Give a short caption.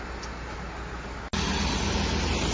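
Mitsubishi Canter minibus's diesel engine running at low speed as the van pulls slowly out of the workshop onto the road.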